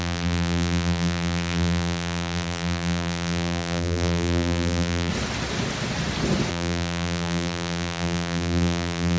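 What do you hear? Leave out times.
Steady heavy rain with deep rolling thunder.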